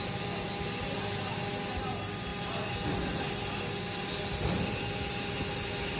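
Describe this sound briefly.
A 3 HP multipurpose grinder (mini flour mill) running steadily while grinding grain fed from its steel hopper: a continuous mechanical hum with a steady high whine.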